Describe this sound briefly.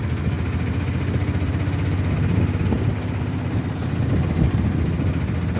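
Auto-rickshaw's small engine running steadily while the vehicle drives along a road, heard from inside the open cab with road and traffic noise.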